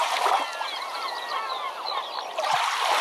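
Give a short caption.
A flock of birds calling, many short rising and falling cries overlapping.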